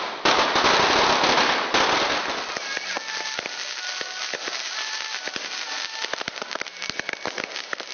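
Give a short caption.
A long string of firecrackers going off in rapid, continuous crackling.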